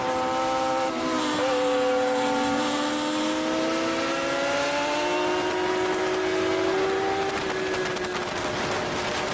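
Sport motorcycle engine running hard on a race track, with wind noise: the engine note dips about a second in, rises steadily for several seconds as the bike accelerates, then drops again near seven seconds in.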